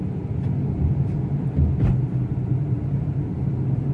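Steady low drone of engine and road noise heard inside a Honda City sedan's cabin while it drives along, with one short click about two seconds in.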